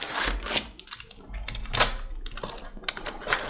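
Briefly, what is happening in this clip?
Utility knife blade cutting and scraping through packing tape on a cardboard box.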